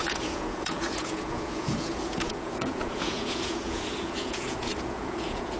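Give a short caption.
Handling noises at an antique Willcox & Gibbs sewing machine, with the machine not running.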